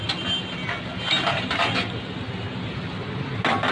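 Metal utensils clinking against steel cookware at a dosa griddle, over a steady low rumble. There are a few sharp clinks shortly after the start, a cluster of them between one and two seconds in, and more near the end.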